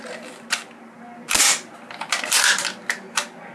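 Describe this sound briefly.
Sharp plastic clicks and snaps from the parts of a Daisy Powerline 340 BB pistol being handled and fitted together, in irregular clusters.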